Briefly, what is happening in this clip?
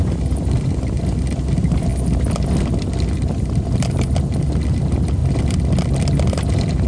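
Vehicle driving on a rough unpaved road.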